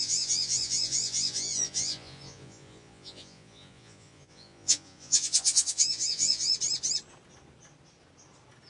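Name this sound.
sunbird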